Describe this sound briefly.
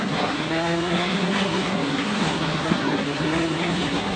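Evinrude outboard motor running on a small boat in rough water, its engine note repeatedly rising and falling, over a steady noise of wind and waves.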